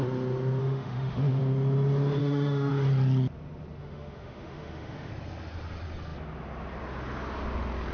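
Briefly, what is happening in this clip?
Superbike engines revving high and accelerating hard, the pitch climbing in steps with short dips at each gear change. The passes are several separate clips spliced one after another, the sound cutting abruptly between them.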